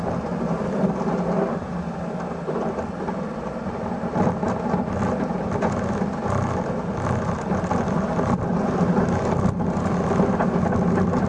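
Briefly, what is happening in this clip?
1996 Suzuki Carry mini truck's small three-cylinder engine running under load while its 72-inch plow pushes a wave of snow, heard as a steady low rumble mixed with snow rushing along the blade.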